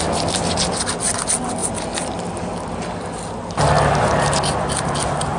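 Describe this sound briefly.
Fillet knife cutting through a freshwater drum, the blade scraping and ticking in clusters as it runs along the backbone, rib bones and scales, over a steady low background hum.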